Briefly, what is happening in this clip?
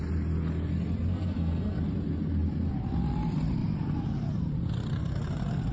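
Go-karts running laps. Their motors rise and fall in pitch over and over as they speed up and slow down around the corners, and the sound swells several times as a kart passes close by.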